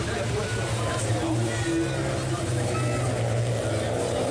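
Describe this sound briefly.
Several Renault Clio rallycross race cars running hard on the circuit, their engines rising and falling in pitch as they race through the corners, over a continuous din of the field.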